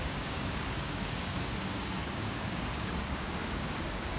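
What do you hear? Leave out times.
A steady, even hiss with no distinct sounds in it, unchanged throughout.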